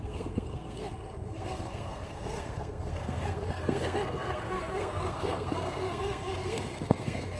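RC4WD Toyota Hilux scale crawler's electric motor and gears whining as it crawls over leaves, the pitch wavering up and down with the throttle. A few sharp clicks come from the tyres and chassis.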